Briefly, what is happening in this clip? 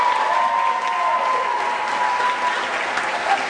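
Audience applauding, a dense steady clapping, with a few voices calling out over it.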